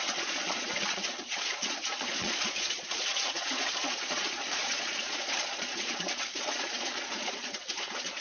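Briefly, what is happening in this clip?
Thin plastic bag crinkling and rustling in quick, irregular clicks as grilled fish are pushed off split-bamboo skewers into it, over a steady hiss.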